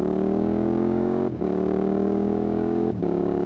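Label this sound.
motorcycle engine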